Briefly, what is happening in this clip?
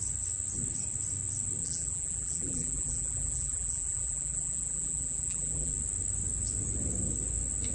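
Insects calling: a steady high-pitched trill, with a low rumble underneath.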